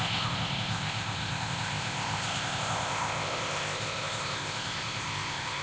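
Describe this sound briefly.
Ural 6x6 truck's engine running under load as the log-laden truck crawls along.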